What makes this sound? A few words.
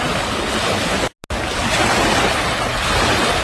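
sea waves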